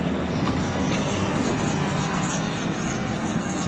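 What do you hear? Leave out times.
Street traffic with vehicle engines running steadily.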